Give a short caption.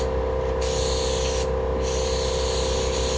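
Compressed-air paint spray gun hissing in repeated bursts as the trigger is pulled and released while coating steel wheels, over a steady hum.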